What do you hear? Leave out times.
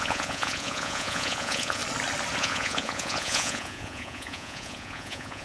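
Thick, oily chicken chaap gravy bubbling and popping in a wok as it simmers down to thicken, stirred with a spatula.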